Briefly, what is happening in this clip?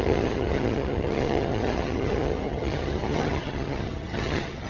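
New York City Transit R160 subway train pulling out of the station.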